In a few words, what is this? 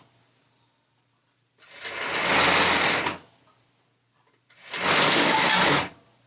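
serger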